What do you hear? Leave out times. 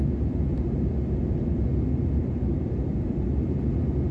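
Steady low drone of an airliner's engines and rushing air, heard from inside the passenger cabin.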